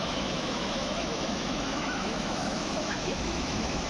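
Mountain stream rushing over rocks and a small waterfall: a steady, even rush of water.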